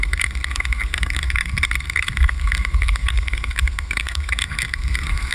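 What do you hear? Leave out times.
Skis hissing and scraping over snow during a downhill run, with wind rumbling on the camera's microphone and scattered sharp clicks.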